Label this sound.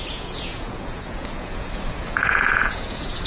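frog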